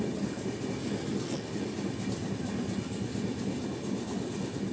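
A train running along the track, heard from the open doorway of a moving coach: loud, steady noise of wheels on rail, with the coach rattling.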